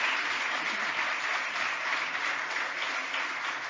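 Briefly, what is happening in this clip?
Large audience applauding.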